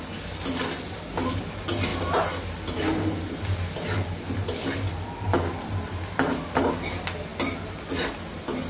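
Potato chunks frying in oil in a metal wok, sizzling steadily, while a metal spatula stirs and scrapes them against the pan with irregular strokes about every second.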